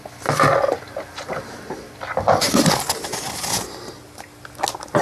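Handling noise: rustling and bumps as the camera is picked up and moved in close, with a few short sharp clicks near the end.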